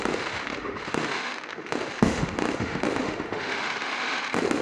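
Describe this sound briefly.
Fireworks display: a rapid barrage of shell bursts, bang after bang, over dense crackling from the glittering stars.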